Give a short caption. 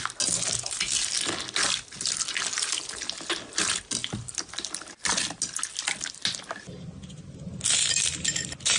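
Hands squishing, pressing and pulling apart slime: dense crackling, popping and wet clicking, with foam beads crunching in clear slime and a clay-like slime being torn.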